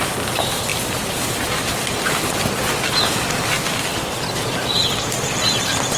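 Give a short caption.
Elk moving over grassy forest ground: scattered soft hoof steps and rustles, and a bull elk raking grass and brush with his antlers, giving light scrapes and snapping knocks. A few short high chirps come and go.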